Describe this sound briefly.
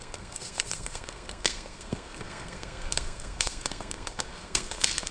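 Wood campfire crackling and popping, with many sharp snaps at irregular intervals.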